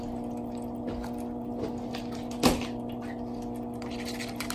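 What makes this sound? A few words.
cat paws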